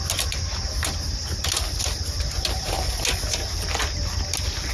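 Crickets and other insects chirring steadily, with irregular sharp clicks and taps, about ten of them, the loudest a little past three seconds in.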